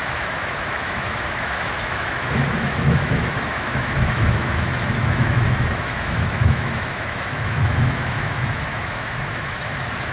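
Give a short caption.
Rain falling steadily.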